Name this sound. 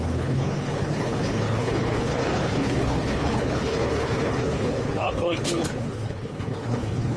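truck engine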